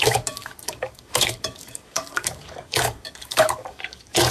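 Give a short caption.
Hands squeezing and kneading clear gold glitter slime, making irregular wet squelches and sharp popping clicks.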